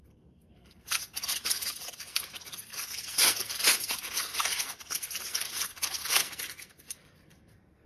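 A thin clear plastic packaging bag crinkling and rustling as a charger cover is unwrapped from it: a dense run of crackles that starts about half a second in and dies away about a second before the end.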